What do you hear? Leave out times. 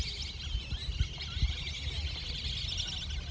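A dense, continuous chorus of many birds chirping and calling together, with a low, uneven rumble underneath.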